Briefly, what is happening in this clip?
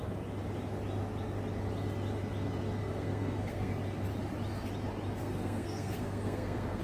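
Outdoor ambience: a steady low hum.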